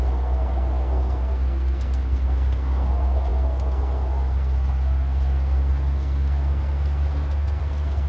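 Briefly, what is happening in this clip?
Car engine running steadily, a deep even rumble that neither revs up nor dies away.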